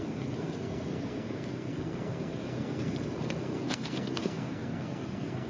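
Steady rushing outdoor background noise, with a short cluster of sharp clicks about four seconds in.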